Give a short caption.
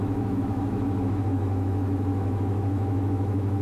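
Twin-engine Diamond DA42's engines and propellers droning steadily, heard from inside the cockpit: a constant low hum with several held tones above it.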